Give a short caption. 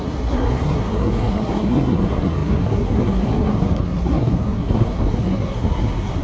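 Motorcycle engine running under way, with wind rushing over the microphone.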